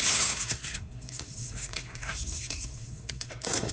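Tissue packing paper rustling and crinkling under hands for about a second, then a few light clicks and taps.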